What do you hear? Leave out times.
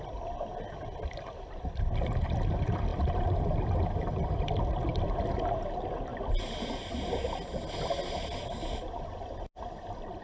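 Scuba breathing heard underwater.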